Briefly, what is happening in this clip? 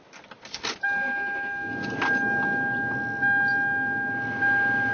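Keys jangling and clicking.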